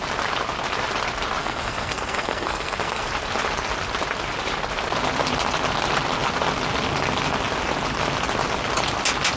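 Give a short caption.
Heavy rain falling steadily on a tent, a dense patter of drops.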